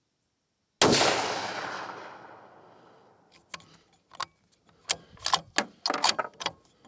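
A single shot from a Tikka T3x Tac A1 bolt-action rifle in 6.5 Creedmoor about a second in, its report dying away over about two seconds. A quick run of sharp metallic clicks and clacks follows as the bolt is worked to eject the spent case and chamber the next round.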